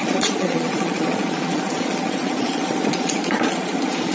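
Steady mechanical hum of a restaurant dining room, with a few short clicks of plates and dishes, mostly near the end.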